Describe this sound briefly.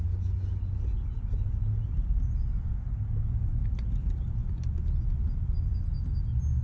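Steady low rumble outdoors, with a few faint high bird chirps and scattered light clicks of hands handling the metal lamp head.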